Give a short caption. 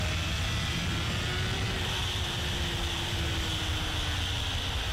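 Honda sport bike's engine running at cruising speed.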